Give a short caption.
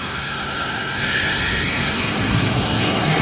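Dassault Falcon 50 business jet's three Honeywell TFE731 turbofans spooling up to takeoff power.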